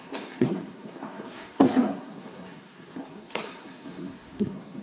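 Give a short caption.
Stage chairs and microphone stands being moved and set up: scattered knocks, bumps and clunks over low steady background noise.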